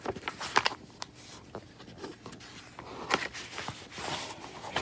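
Pages of a paperback book being turned and handled: a string of short paper rustles and soft taps, with a longer run of rustling from about three to four and a half seconds in.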